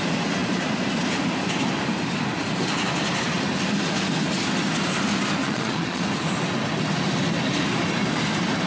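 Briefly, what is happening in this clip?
Norfolk Southern covered hopper cars rolling past with a steady low rumble.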